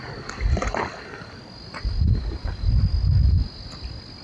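A steady, high-pitched insect trill that does not break, with a few soft low thumps about two to three and a half seconds in.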